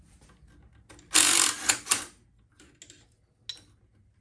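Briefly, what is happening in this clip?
Metal clanks and rattles from a Honda XL70 minibike's handlebars and their cables as they are wiggled and worked loose from the fork top.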